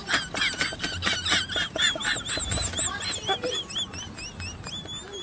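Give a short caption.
A man laughing hard in a high-pitched cackle.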